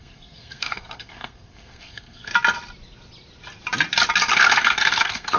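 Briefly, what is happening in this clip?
A hammer beats rapidly on a flathead screwdriver or bar driven into a catalytic converter's metal shell, breaking up the clogged ceramic honeycomb inside. The blows come in four bursts with clanging and ringing metal, and lighter taps and clinks of loose pieces fall in the pauses.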